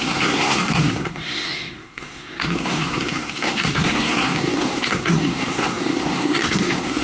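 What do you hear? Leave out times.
Hand-cranked bead-rolling machine turning a galvanized steel pipe between its rollers to press an inward bead: a steady mechanical rattle of gears and rollers, with scattered clicks. It stops briefly several times and starts again.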